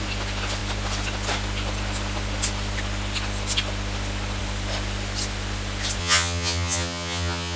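Eating sounds at close range: scattered soft clicks and smacks of chewing and of fingers picking at food, with one slightly louder click about six seconds in. A steady low hum runs underneath.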